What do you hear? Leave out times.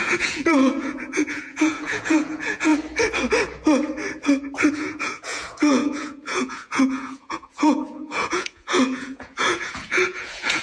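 A person gasping and panting rapidly, with a short pitched vocal sound on many of the breaths.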